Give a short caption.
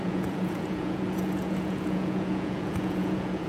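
Knife cutting through a rice-stuffed roast chicken in a glass baking dish: soft cutting sounds with a few sharp clinks of the blade against the glass.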